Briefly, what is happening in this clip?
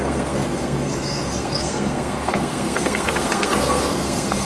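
Ride on a chairlift: a steady low hum from the lift.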